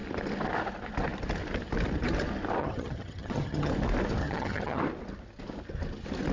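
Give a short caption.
Mountain bike being ridden down a dirt trail: tyres rolling over the ground, with frequent knocks and rattles of the bike over bumps, and loudness rising and falling.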